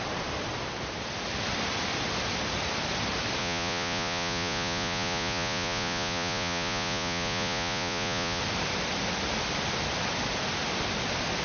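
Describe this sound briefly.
A river in full flood rushing over rapids and a waterfall: a loud, steady rush of white water.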